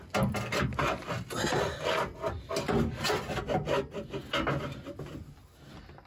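Ratchet wrench with a pipe breaker bar over its handle being worked back and forth on a stuck nut: irregular metallic clicks and scraping that stop near the end.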